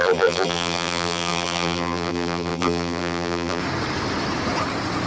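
Steady rushing noise of a small waterfall and flowing water, with a person's short burst of voice just after the start.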